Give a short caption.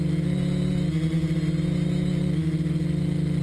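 Quadcopter's electric motors and propellers humming loudly, heard from a camera mounted on the frame.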